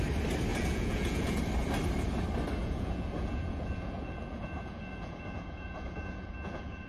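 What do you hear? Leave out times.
Freight train of covered hopper cars rolling past, wheels clattering over the rail joints.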